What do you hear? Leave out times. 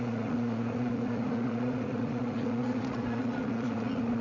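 Volvo B9TL double-decker's drivetrain heard from inside the bus while cruising: a steady hum-whine that holds one pitch, the 'hoovering' sound the B9TL is known for, over road and tyre noise.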